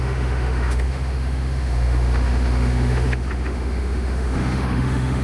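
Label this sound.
diesel engine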